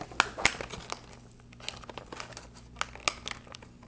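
Crinkly plastic packaging handled and pulled open by hand, a run of sharp crackles, the loudest about half a second in and again a little after three seconds.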